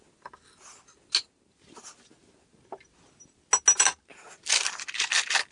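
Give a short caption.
Aluminium plate, screws and small metal parts being handled and fitted together.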